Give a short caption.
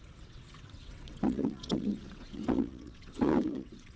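Steady trickle of water from the fountain jets in a long garden pool.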